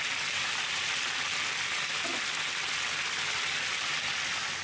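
Chicken karaage deep-frying in a wide pan of oil: a steady, loud sizzle of dense bubbling. The pieces are still cooking, and the cook judges doneness by how this frying sound changes.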